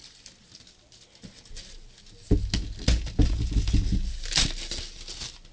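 Clear plastic shrink wrap being torn and peeled off a cardboard laptop box, crinkling, with the box knocking in the hands. It starts about two and a half seconds in, and a single sharp click two-thirds of the way through is the loudest sound.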